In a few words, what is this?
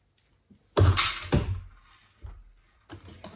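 cordless drill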